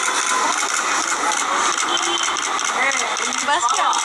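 Busy market crowd: many voices talking over one another, with light clicks and clatter throughout. It starts abruptly out of silence.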